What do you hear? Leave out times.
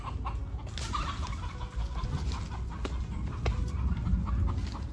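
A chicken clucking and squawking in repeated short bursts while it is chased through the undergrowth, with the scattered snaps and rustles of someone running through dry leaves and brush.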